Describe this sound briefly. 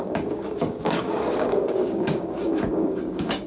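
Steel tire irons clinking and scraping as they pry at the base of a heavy steel gun safe, with golf balls knocking on a wood-laminate floor. Quick sharp clicks and knocks throughout.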